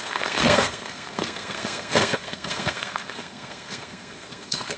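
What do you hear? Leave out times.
Footsteps in snow and the rustle of a backpack and winter clothing as the pack is taken off and set down.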